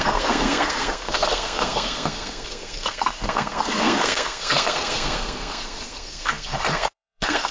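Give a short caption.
Irregular splashing and sloshing of muddy water as a plastic bucket and a scoop net are dipped and worked through a shallow mud pond, with small knocks and drips between surges.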